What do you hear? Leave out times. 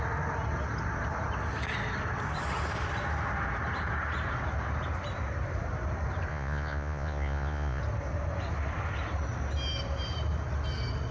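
Rural morning ambience of birds calling over a steady low rumble.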